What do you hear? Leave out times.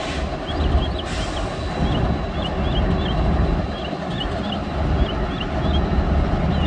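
Freight train rolling past with a steady low rumble, light high squeaks from the wheels, and a few short sharp noises from the cars.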